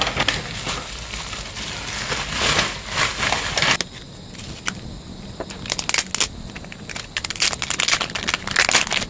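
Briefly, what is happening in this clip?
Plastic packaging, a bubble-wrap mailer and plastic photocard sleeves, being handled and opened: a dense crinkling run of many small sharp crackles.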